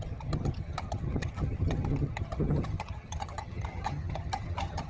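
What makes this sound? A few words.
horse hooves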